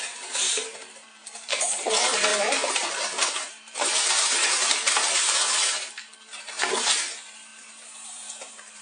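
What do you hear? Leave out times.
Cardboard box flaps and crumpled brown packing paper rustling and crackling as they are handled, with clicks from metal scissors.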